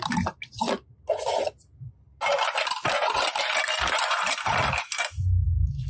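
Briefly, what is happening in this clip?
Clear plastic toy cases clattering and scraping against each other as a hand stirs through a pile of them, in several long stretches of dense rattling with short pauses and a few dull thumps.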